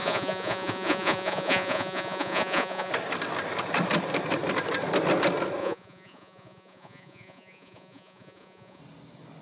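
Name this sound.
steam locomotive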